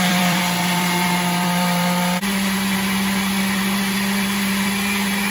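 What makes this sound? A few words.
blender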